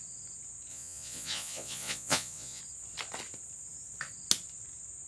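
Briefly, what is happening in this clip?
Insects trilling steadily in the background, with a few sharp clicks and crackles from handling a just-landed small snakehead on the line among leaves and twigs.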